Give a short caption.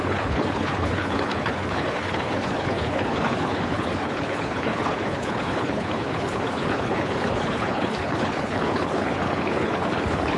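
Steady rain falling, with scattered sharper taps of single drops.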